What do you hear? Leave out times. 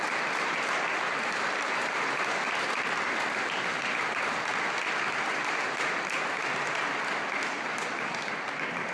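Audience applauding after an orchestral performance.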